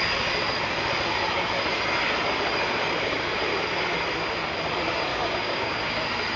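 VL Viima II biplane's seven-cylinder Siemens-Halske Sh 14A radial engine running steadily in flight.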